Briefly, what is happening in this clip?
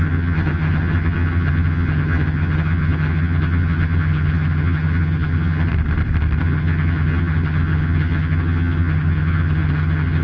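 Arctic Cat snowmobile engine running steadily at cruising speed, heard from on board while riding along a snowy trail.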